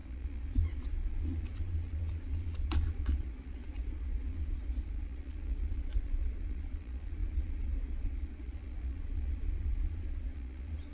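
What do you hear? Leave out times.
Card stock strips being handled and pressed down on a craft desk: faint paper rustles and light taps over a steady low rumble.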